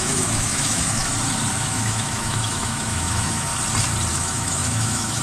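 Hot oil sizzling steadily in a frying pan while fried pieces of meat are lifted out.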